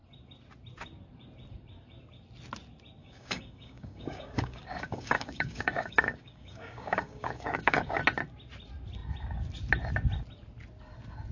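A stone roller crushing and grinding chopped red onions on a flat stone grinding slab (shil-nora): a few single knocks at first, then a dense run of rapid knocks and scrapes from about three and a half seconds in, settling into a lower rolling grind near the end.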